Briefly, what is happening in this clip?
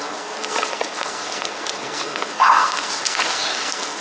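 Footsteps and rustling as someone walks through tall grass and garden plants.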